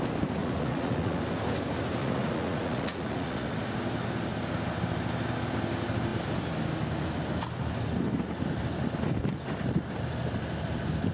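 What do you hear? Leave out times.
Perkins diesel engine of an FG Wilson generator set running steadily at constant speed: a low, even drone.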